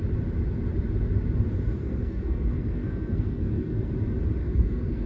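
Steady low rumble of tyre and road noise heard inside the cabin of a moving Tesla electric car, with no engine sound.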